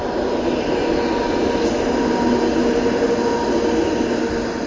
Soundscapes > Urban
Passing Tram 18
urban, trolley, city, field-recording, traffic, street, outside, tram